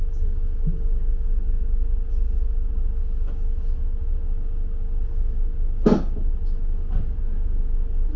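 Inside a moving double-decker bus: a steady low rumble with a constant hum over it, and one sharp knock about six seconds in.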